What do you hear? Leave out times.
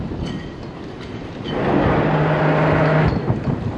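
Wind buffeting the microphone, with crackles and clicks.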